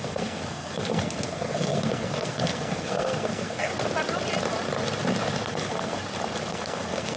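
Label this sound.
car engine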